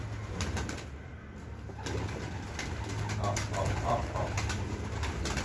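Domestic pigeons cooing, with several short sharp wing flaps as birds take off and land around the loft.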